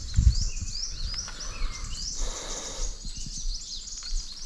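Small birds chirping over and over in quick, high, sweeping notes, with a low rumble of wind or handling on the microphone.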